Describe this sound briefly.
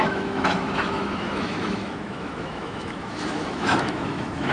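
Freight train of loaded bulkhead flatcars rolling slowly past, wheels clacking over the rail joints.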